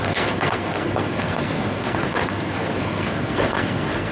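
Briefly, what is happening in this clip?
Fabric project bags and a stitching hoop being handled, with scattered rustles and light clicks.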